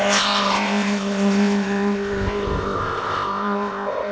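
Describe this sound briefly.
Two rally cars driven hard on a gravel stage, one after the other, engines at high revs with gear changes.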